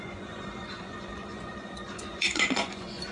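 A quick cluster of sharp clinks and clatter against a cooking pot about two and a half seconds in, as bacon grease is added from a glass jar to a pot of cabbage, over a low steady hum.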